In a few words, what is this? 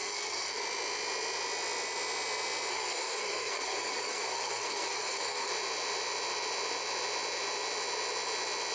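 electric motor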